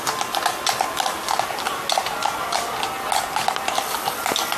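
Hooves of two walking horses clip-clopping on brick paving: an uneven run of sharp hoof strikes, several a second.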